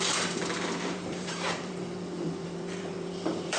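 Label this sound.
door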